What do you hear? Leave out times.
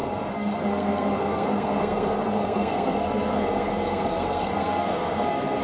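Two Norfolk Southern diesel locomotives passing slowly.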